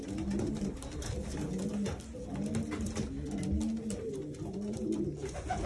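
Racing pigeons cooing, several birds at once with their low rising-and-falling coos overlapping throughout, and scattered light clicks among them.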